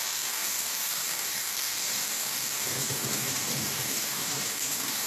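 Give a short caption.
Heavy rain falling: a steady, even hiss.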